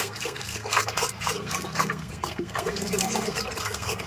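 A hand swishing and splashing water in a plastic bucket, stirring shampoo into it, in a run of irregular little sloshes.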